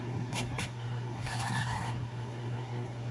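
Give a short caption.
Wooden chopsticks clicking and scraping against a nonstick frying pan as minced garlic is tipped into the oil and spread around.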